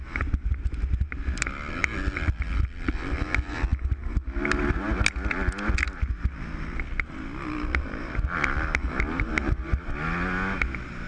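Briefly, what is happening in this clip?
Motocross bike engine at race pace heard from a rider-mounted camera, revving up and dropping back again and again through gear changes and turns. Heavy wind rumble on the microphone and scattered sharp knocks run under it.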